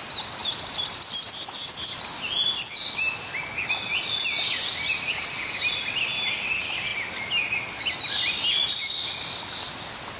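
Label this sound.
songbird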